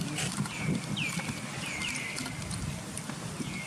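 Repeated short chirping calls, each sliding down in pitch and then holding briefly, about two a second, with a few sharp faint clicks among them.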